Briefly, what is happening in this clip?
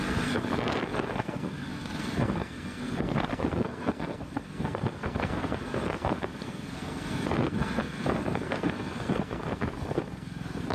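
CH-53K King Stallion heavy-lift helicopter hovering overhead, its main rotor and turboshaft engines running with a steady low drone under a broad noisy rush. The level rises and falls unevenly throughout.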